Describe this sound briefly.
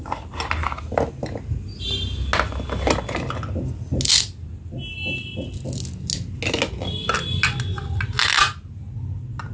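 Plastic toy cutting-fruit pieces handled by hand: fruit halves pulled apart at their velcro pads with short ripping sounds, and hard plastic pieces clicking and knocking together.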